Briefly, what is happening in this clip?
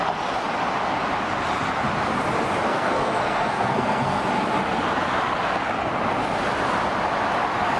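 Steady motorway traffic noise: the tyres and engines of lorries, a coach and cars running in a continuous even roar, with no single vehicle standing out.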